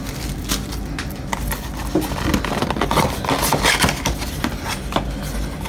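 Soft rustling of plastic wrap and cardboard with scattered small clicks as a card box is opened and a hard plastic card case is handled.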